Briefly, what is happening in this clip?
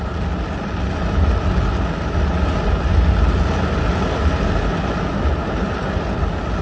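Heavy rain pouring on a car's windshield and roof while strong wind gusts buff the car and the microphone, heard from inside the cabin.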